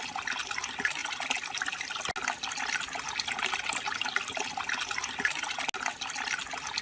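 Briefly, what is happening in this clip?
A thin stream of water trickling over carved stone and splashing into a small rock pool, running steadily.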